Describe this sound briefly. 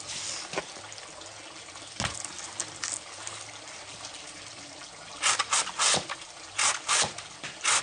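A knife chopping through a juicy banana tree stem against a wooden log, each stroke a sharp wet crunch.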